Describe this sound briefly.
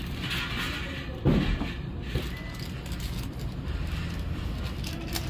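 Plastic bag and seasoning sachet rustling and crinkling as food is pushed and shaken into a paper cup by hand.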